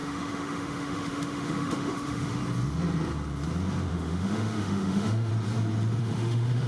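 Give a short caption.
UAZ-469 engine running under load, heard from inside the cab, its pitch rising and falling as the throttle is worked.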